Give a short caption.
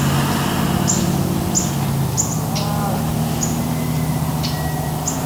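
Small birds giving short, high chip notes at irregular intervals over a steady low hum.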